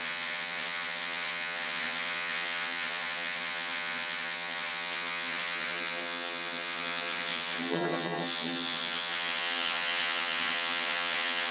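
Heavy downpour with hail: a steady, dense hiss of rain pouring down. About seven and a half seconds in there is a brief, louder low rumble lasting about a second.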